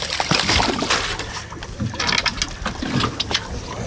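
Water splashing as a hooked small shark thrashes at the surface beside a boat and is hauled up by hand on the line, with a run of sharp clicks and taps in the middle.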